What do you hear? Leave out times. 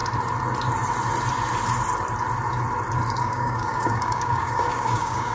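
Tap water running steadily into and over a washable vacuum-cleaner dust bag at a sink.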